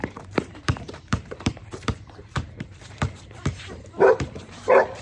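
A basketball dribbled on a concrete court, a sharp bounce every third to half second, then a dog barking twice near the end.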